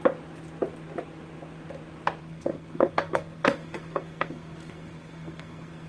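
Scattered light clicks and knocks of a plastic tub tapping against a ceramic slow-cooker crock as soft shea butter is scraped and scooped out of it with gloved hands, most of the knocks bunched in the middle.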